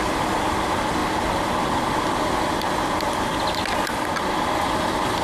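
Steady hum of an idling vehicle engine and outdoor background. A few sharp clicks break in around the middle, two of them loud and close together.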